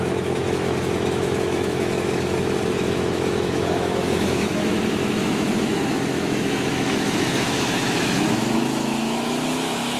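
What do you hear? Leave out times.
Drag-racing engines at the starting line: a Chevrolet Silverado dually pickup and a classic car running steadily while staged.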